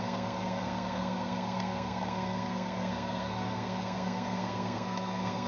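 A steady mechanical hum from a machine running in the workshop, even in level and pitch throughout. A few faint light metal clicks sound as the axle hub's inner nut is worked by hand.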